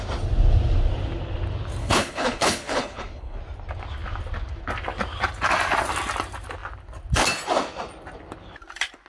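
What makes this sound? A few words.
pistol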